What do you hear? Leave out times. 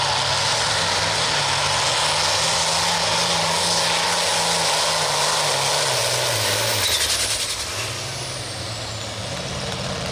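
Turbocharged diesel pulling tractor running hard under load, its engine pitch steady.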